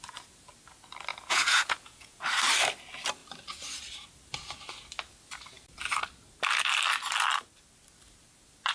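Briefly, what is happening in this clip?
Slime being pressed and squished by hand.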